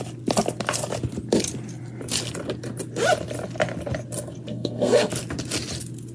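Small objects being handled, with rustling and scattered light clicks. The sharpest click comes just under one and a half seconds in, and the handling goes quiet near the end.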